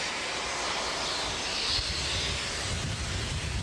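Diesel locomotive engine running in a steady roar, blowing heavy exhaust smoke; its low rumble grows louder about halfway through.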